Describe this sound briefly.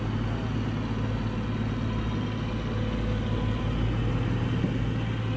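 Heavy machine's diesel engine running steadily, its low hum shifting slightly in pitch now and then.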